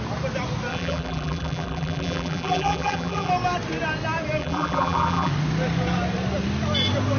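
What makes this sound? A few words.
car horn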